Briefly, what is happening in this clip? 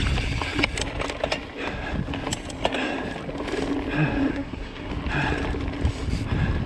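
Mountain bike rolling along a dirt forest singletrack, with wind buffeting the microphone and tyre noise.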